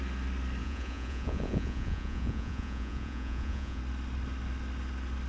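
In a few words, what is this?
tractor engine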